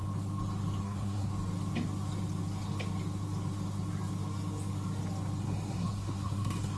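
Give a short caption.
Steady low electrical hum of running aquarium pump equipment.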